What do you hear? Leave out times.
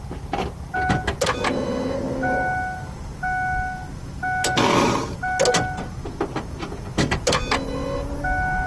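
Ford E-series van's warning chime beeping in repeated runs.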